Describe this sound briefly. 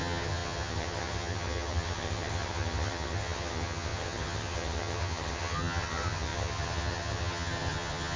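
Waterfall and white-water rapids rushing steadily.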